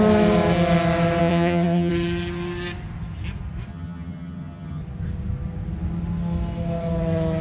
Unnamed Road, Derby, UK - British Motorcycle Grand Prix 2004 ... 125 free practice ...
British Motorcycle Grand Prix 2004 ... 125 free practice ... one point stereo mic to minidisk ... date correct ... time optional ...